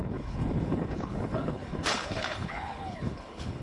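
Starting gun firing a single sharp shot about halfway through to start a 400 m race, with a fainter crack just after it, over steady wind rumble on the microphone.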